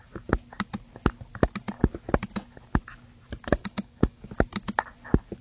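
Computer keyboard key clicks, loud and irregular, a few per second, as letters are typed one keystroke at a time.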